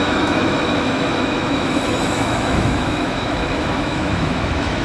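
Alstom Citadis tram running on street rails: continuous rolling noise with a steady high-pitched whine or squeal from the wheels and drive.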